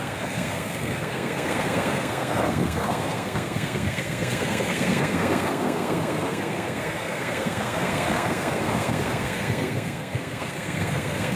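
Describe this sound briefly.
Sea surf washing and breaking against shore rocks, with wind buffeting the microphone.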